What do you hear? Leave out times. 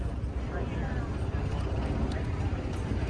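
Wind rumbling unevenly on the microphone, with people's voices in the background.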